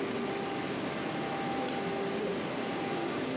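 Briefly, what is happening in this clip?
Cairngorm Mountain Railway funicular car creeping into the station on its haul cable: a steady rumble of the cable running over the track rollers, with a humming tone that comes and goes.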